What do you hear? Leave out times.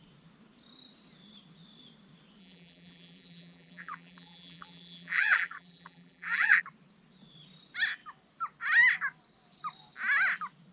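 Small frogs (nhái) calling, played as a lure recording.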